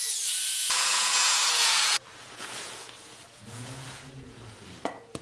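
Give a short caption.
Electric drill spinning a wire cup brush against rusty cast-iron pipe vise parts to clean them.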